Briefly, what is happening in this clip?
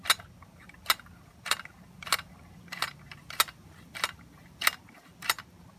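Small sharp clicks and taps from a First Gear diecast Heil front-loader garbage truck model as its lift arms and plastic container are worked by hand.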